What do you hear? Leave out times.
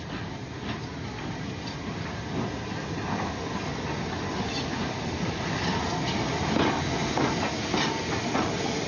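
Two steam locomotives, SR Lord Nelson class No. 850 and LMS Black Five No. 45379, rolling slowly past along a platform.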